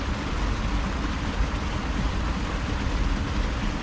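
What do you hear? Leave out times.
Steady rush of flowing canal water, an even noise with a low rumble underneath and no breaks.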